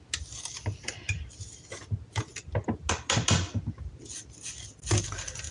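Small cleaning brush scratching and tapping inside the plastic bowl of an electric coffee grinder, sweeping out leftover grounds: a run of irregular light clicks and scrapes, busiest about three seconds in.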